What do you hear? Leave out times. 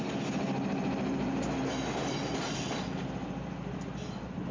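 Diesel freight locomotive passing close by, loud, with a steady engine drone over wheels clattering on the rails.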